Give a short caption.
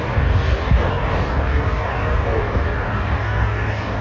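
A steady, distant low engine rumble.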